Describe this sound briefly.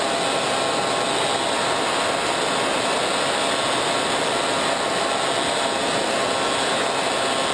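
Bixler 3 RC plane's electric pusher motor and propeller running steadily in flight, heard from the onboard camera under loud, steady wind rush.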